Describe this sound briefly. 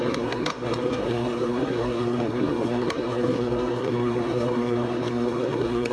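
Drill press running steadily as its twist bit drills a pilot hole through two metal plates tacked together, a constant motor hum with the grinding of the bit cutting metal.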